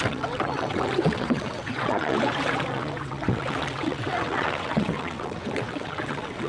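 Canoe paddles dipping and splashing, with water lapping and dripping in irregular splashes as a canoe is paddled along a shallow creek.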